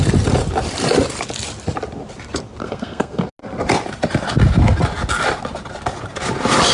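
A cardboard trading-card box being torn open by hand, with foil-wrapped card packs rustling and crinkling as they are pulled out. The sound comes in irregular bursts of tearing, scraping and crinkling.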